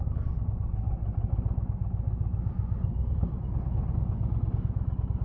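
Motorcycle engine running at low speed through town, heard from the rider's own bike as a steady low rumble.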